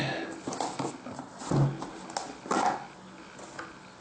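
A rigid cardboard product box being handled and its hinged lid opened: a few short taps and knocks of the packaging, with quieter rustling between them.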